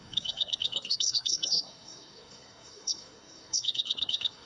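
European goldfinch singing: two quick runs of rapid, clipped repeated notes, each run a second or so long, with a single note between them.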